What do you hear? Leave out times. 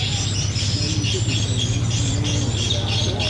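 Small birds chirping repeatedly over a steady low hum from the rotors of a multirotor crop-spraying drone flying some way off.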